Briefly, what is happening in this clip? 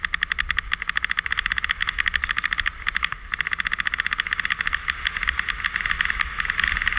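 Alpine skis scraping and chattering over packed, groomed snow at speed, a steady hiss full of rapid clicks from the edges.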